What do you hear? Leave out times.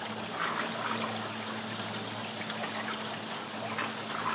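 Boat motor running with a steady low hum while water trickles and splashes along the hull, with a few faint short sounds now and then.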